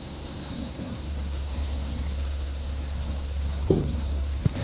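Steady, soft sizzle of hot oil frying under a layered pot of zarda rice on a high flame, with two small clicks a few seconds in.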